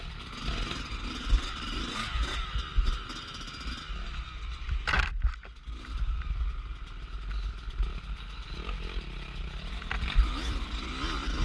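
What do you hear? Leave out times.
Off-road dirt bike engine heard from a camera on the moving bike, its revs rising and falling continuously, with a steady low rumble and rattling underneath.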